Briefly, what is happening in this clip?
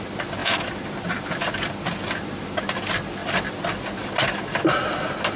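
Scattered small clicks and knocks of hands working on an opened DJ controller during disassembly: screws coming out and the circuit board and metal frame being handled.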